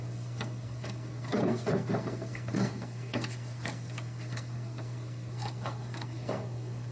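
Female northern cardinal pecking at a glass pane with her beak: a run of irregular sharp taps, loudest and closest together about one to two and a half seconds in, then sparser.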